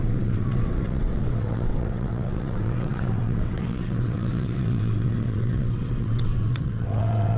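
Electric trolling motor on a small fishing boat humming steadily as it pushes the boat along; a higher whine joins near the end.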